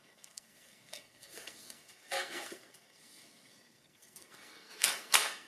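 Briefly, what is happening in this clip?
Handling sounds of a thin 1 mm steel plate and pine blocks being picked up and moved on a workbench: four or five short scraping, rustling noises.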